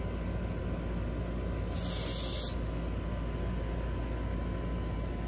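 Outdoor air-conditioner condensing unit running with a steady hum. About one and a half seconds in there is a short, sharp hiss of refrigerant as a gauge hose is fitted to a service port, lasting under a second.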